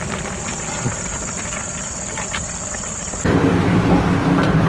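Steady high-pitched chirring of crickets with a few faint ticks. About three and a half seconds in it cuts to a louder, fuller background with a few sharp clinks near the end.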